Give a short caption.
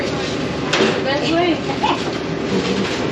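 Restaurant kitchen and counter ambience: a steady rushing background noise with indistinct voices of staff and the occasional clatter and rustle of orders being packed.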